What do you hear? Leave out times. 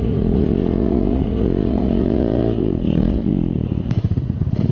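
Kawasaki KLX/D-Tracker single-cylinder four-stroke engine, heard from the rider's helmet, revving up and down over and over as the throttle is worked to hold wheelies.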